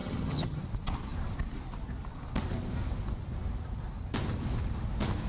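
Aerial fireworks shells bursting in a rapid display: several sharp booms a second or so apart over a continuous low rumble and crackle from the barrage.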